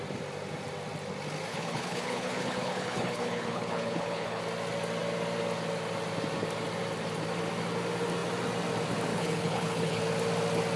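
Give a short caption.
1945 Ford 2N tractor's four-cylinder flathead engine running steadily under load while pulling a plow through the soil.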